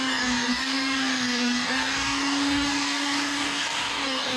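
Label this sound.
concrete vibrator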